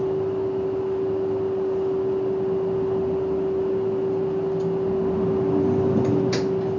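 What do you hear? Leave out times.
Inside a city bus moving slowly in traffic: engine and road rumble under a steady, unchanging hum, with scattered rattle clicks from the cabin.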